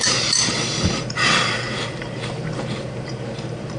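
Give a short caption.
A spoon clinking and scraping in a cereal bowl.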